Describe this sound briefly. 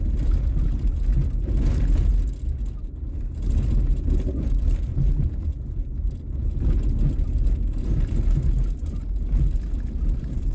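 Inside a car driving slowly over a rough, rocky dirt road: a steady low rumble of tyres and suspension, with irregular knocks and light rattles as it jolts over ruts and bumps.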